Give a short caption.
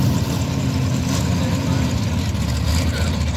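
Dodge Dart Swinger drag car's engine idling steadily at the starting line.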